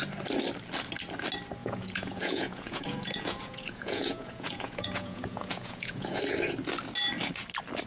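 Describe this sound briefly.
Close-up eating sounds.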